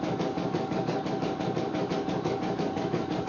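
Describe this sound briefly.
CNY E900 computerized embroidery machine stitching a design, its needle running in a rapid, even rhythm over a steady motor hum.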